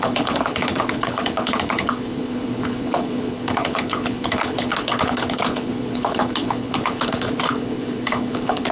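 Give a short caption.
Typing on a computer keyboard: runs of rapid key clicks broken by short pauses.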